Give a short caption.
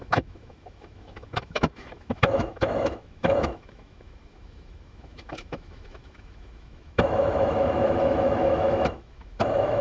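Weiler LZ280 metal lathe running in repeated short passes while single-point cutting an internal 3 mm pitch metric thread in a nut, with its change-gear train engaged.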